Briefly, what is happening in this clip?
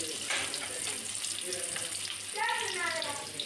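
Sliced onions and green chillies frying in hot oil in a metal wok, sizzling steadily.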